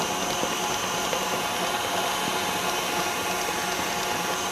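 Tilt-head stand mixer running steadily at a low speed, its wire whisk beating lumps of butter into Swiss meringue to make buttercream.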